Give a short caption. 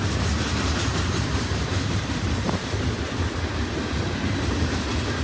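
Freight cars of a mixed manifest train rolling past.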